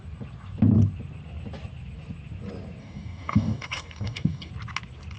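Plastic toy train cars being handled and coupled together: scattered light clicks and knocks of hard plastic, with one louder dull knock about half a second in.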